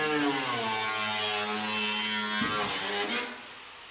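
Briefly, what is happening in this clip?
Angle grinder cutting into steel body metal in three passes, its motor pitch wavering and sagging under load. After each of the first and last passes, the disc winds down slowly with a falling whine.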